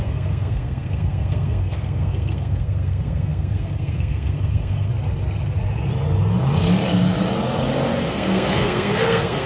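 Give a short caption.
Drag-racing cars' engines rumbling at the starting line.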